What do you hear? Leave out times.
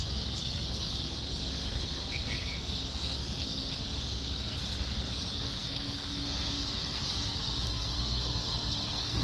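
Outdoor lakeside ambience: a steady high-pitched hiss over a low rumble, with a few short bird calls.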